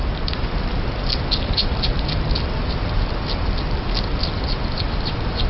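European hedgehog crunching dry kitten biscuits from a bowl: a rapid, irregular run of small crisp crunches, several a second, loudest about one and a half seconds in.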